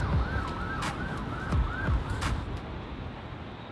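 An emergency-vehicle siren on a fast yelp, its pitch sweeping up and down about three times a second, over a low rumble of street traffic. The siren stops about two and a half seconds in.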